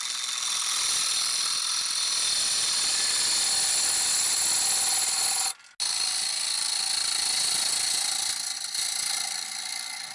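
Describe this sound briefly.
Large red oak bowl spinning on a wood lathe while a bowl gouge cuts into its face: a loud, steady hiss of shavings tearing off.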